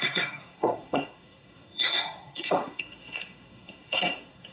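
A metal measuring spoon clinking against a glass measuring cup, some strikes ringing briefly. Several separate sharp knocks and clinks follow as the spoon is set down and a glass clamp-lid jar is handled.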